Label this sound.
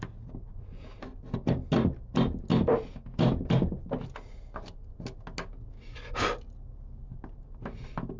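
wood knock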